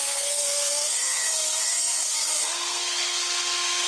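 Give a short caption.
Air-operated muffler cut-off tool with a small reinforced abrasive disc cutting thin sheet steel: a steady high whine from the air motor over the hiss and grinding of the disc.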